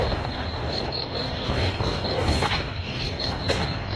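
An insect chirping steadily in a high, even pulse, about five pulses a second, with faint rustling of footsteps through grass.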